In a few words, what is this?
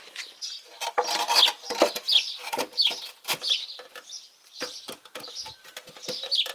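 birds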